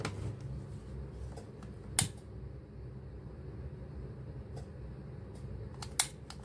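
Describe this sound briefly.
Handling noise at a soldering bench: scattered sharp clicks and taps as a black cable and a soldering iron are moved against the wooden bench and the iron's metal stand.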